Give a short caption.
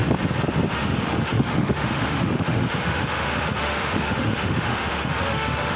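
Engine idling.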